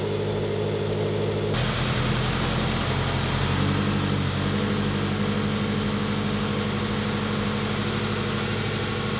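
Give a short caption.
Turbocharged Subaru BRZ's 2.0-litre flat-four idling just after starting up, run to burp air out of the cooling system.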